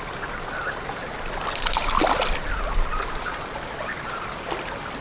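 Small mountain creek trickling steadily, with a sharp splash and a short spell of splashing about two seconds in, as a hooked trout fights at the surface.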